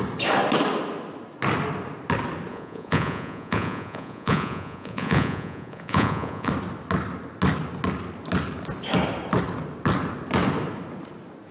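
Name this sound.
basketball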